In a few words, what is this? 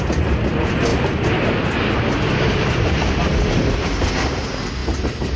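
footsteps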